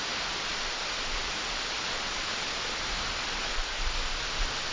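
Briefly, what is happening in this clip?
Waterfall: a steady rushing hiss of water pouring down a rock face, with an uneven low rumble beneath it.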